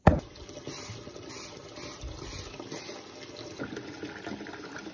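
Tap water running steadily into a sink, as when washing dishes, after a sharp knock just after the start.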